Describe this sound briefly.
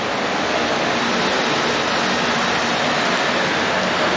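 Busy city street ambience: a steady wash of road traffic from passing vehicles, with a low engine hum underneath.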